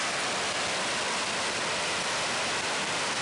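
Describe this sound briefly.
Long rolls of linked firecrackers, 16,000 to a roll, exploding in one continuous dense barrage. The bangs come so fast that they blur into a steady, very loud crackling noise with no gaps.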